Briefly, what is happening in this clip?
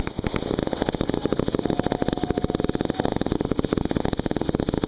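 Fireworks firing at close range from beside the launch racks.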